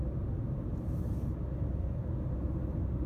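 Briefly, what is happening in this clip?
Steady low rumble of a car driving at highway speed, heard from inside the cabin.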